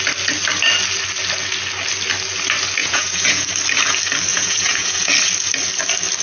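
Chopped shallots, green chillies, garlic and curry leaves sizzling in hot oil in a clay pot as a tempering, stirred with a steel spoon that clicks and scrapes against the pot now and then.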